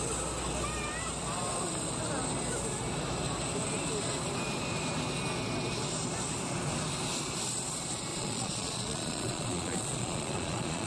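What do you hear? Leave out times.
Twin-engine turboprop airplane flying a display pass, its engines and propellers droning steadily.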